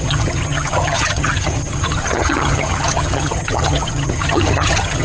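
Double-bladed kayak paddle strokes: the blades dip into calm water with small, irregular splashes and drips, over a low steady hum.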